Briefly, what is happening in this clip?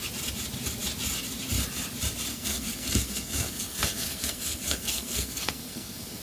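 Racket stencil ink applicator bottle dabbed again and again onto a stencil card over the racket strings.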